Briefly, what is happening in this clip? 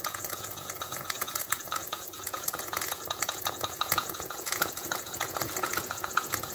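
Toy steam engine's brass boiler heating up: dense, irregular crackling and sizzling ticks over a faint hiss.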